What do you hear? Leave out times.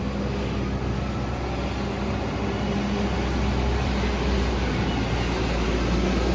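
Engine of a small wheel loader running steadily as it drives along the stable aisle and scoops up heaped manure and straw.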